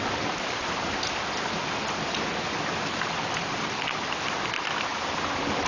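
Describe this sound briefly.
Rain falling steadily in a thunderstorm, with swells that fit thunder rumbling a few times.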